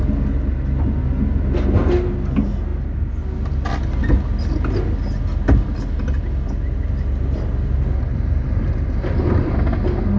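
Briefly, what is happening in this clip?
Kobelco hydraulic excavator's diesel engine running steadily while the bucket digs through earth and stones, with scattered knocks of rock against steel.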